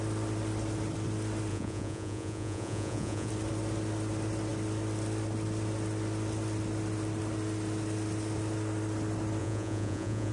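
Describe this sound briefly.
A small aluminium boat's motor running steadily under way, holding one even pitch with no change in speed.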